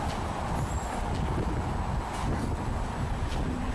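Steady city street traffic noise with a low rumble and a few short clicks.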